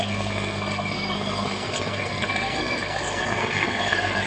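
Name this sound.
barge engine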